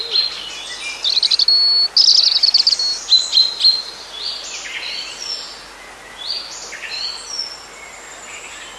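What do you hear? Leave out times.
Several wild birds singing in woodland: bursts of high chirps and trills, loudest in a few spells.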